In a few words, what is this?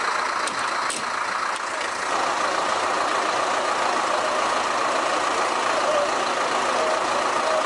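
vehicle engine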